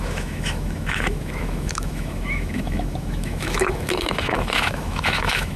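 A man drinking from a plastic water bottle and handling its screw cap: faint scattered clicks, then a run of small clicks and crinkles between about four and five and a half seconds in.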